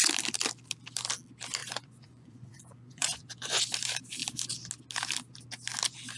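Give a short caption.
Foil trading-card pack being torn open and crinkled.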